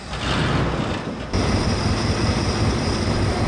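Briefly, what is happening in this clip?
1960 Lincoln's 430 big-block V8, fed by gas poured down its two-barrel carburettor after 35 years of sitting, starting and running.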